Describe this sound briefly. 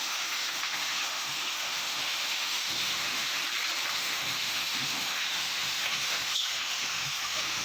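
Heavy rain pouring steadily onto corrugated roof sheets and a brick courtyard, a constant even hiss of falling water with no let-up.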